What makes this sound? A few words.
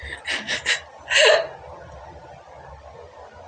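gasp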